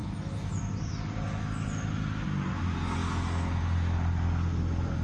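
An engine running steadily, its pitch shifting slightly about halfway through. A bird gives a high, falling whistled call near the start.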